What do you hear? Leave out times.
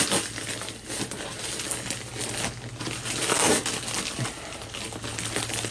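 White plastic mailer bag being handled and pulled open: irregular crinkling and rustling of the plastic, with a few sharp, louder crackles.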